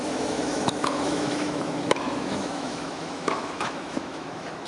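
Tennis rally: sharp pops of racket strings striking the ball, three main hits about a second and a quarter apart, followed by a couple of fainter knocks.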